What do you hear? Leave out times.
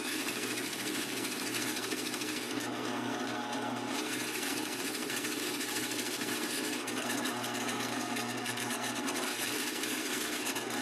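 Drill press running a 1-1/4-inch Forstner bit into quarter-inch oak, boring a shallow recess: a steady motor hum under a rasping cutting noise.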